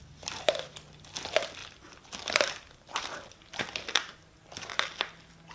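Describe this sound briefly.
A plastic dog-food bag crinkling and crackling as a Siberian husky tugs and chews at raw meat lying on it.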